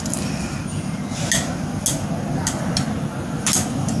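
Plastic chopsticks clicking against a ceramic bowl and platter as cherry tomatoes are picked up and set down: a few sharp, irregular clicks over a low steady hum.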